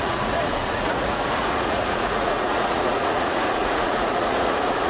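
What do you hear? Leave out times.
Heavy tracked earthmoving machine working in sand: diesel engine running under load and steel tracks clattering, steady and loud.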